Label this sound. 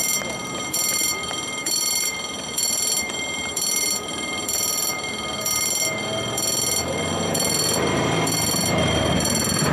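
level crossing bell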